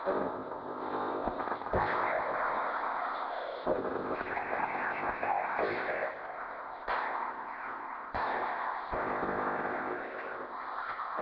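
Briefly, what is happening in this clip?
Battle gunfire: rapid bursts of automatic-weapon and rifle fire, almost unbroken, with short lulls.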